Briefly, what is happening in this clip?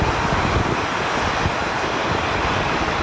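Boeing 737-800 freighter's CFM56 turbofan engines at takeoff thrust during the takeoff roll: a loud, steady jet rumble.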